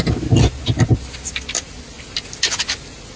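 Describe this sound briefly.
Light clicks and taps of metal parts being handled: a TR6 rocker pedestal slid along a steel rocker shaft and turned to line up its bolt hole.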